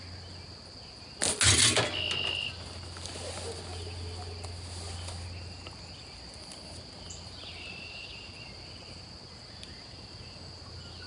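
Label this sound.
slingshot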